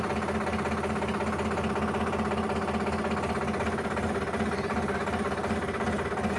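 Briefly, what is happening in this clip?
Sonalika DI 47 RX tractor's diesel engine idling steadily just after a start, a constant loud drone at unchanging speed.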